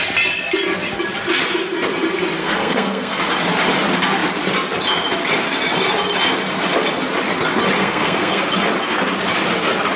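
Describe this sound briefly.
Live harsh noise performance: a loud, unbroken wall of distorted noise full of crackle and metallic clatter, as metal objects are struck and scraped.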